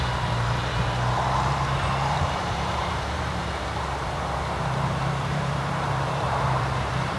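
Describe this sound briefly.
Distant Farmall Cub tractor's four-cylinder flathead engine running steadily under plowing load.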